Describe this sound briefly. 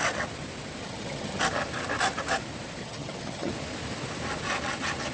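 Bamboo being worked with hand tools.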